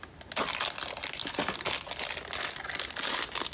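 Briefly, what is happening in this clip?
Plastic bags and paper crinkling and rustling in irregular bursts with short pauses, as hands sort bagged bike parts and booklets in a cardboard box.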